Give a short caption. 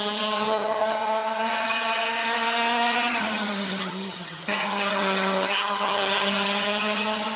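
Racing kart engine at high revs.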